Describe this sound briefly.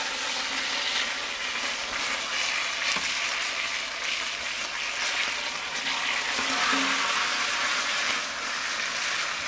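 Raw chicken drumsticks searing in hot oil in a cast-iron Dutch oven.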